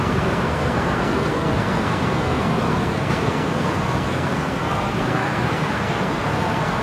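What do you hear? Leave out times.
Steady city street traffic: a constant wash of road vehicle noise, with faint snatches of voices mixed in.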